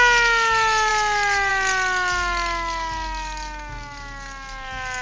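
A siren winding down, one pitched tone falling slowly and steadily in pitch as it fades.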